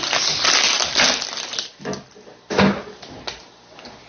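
Plastic packaging crinkling and rustling as it is handled, dense for about the first two seconds, then dying down to a couple of light taps.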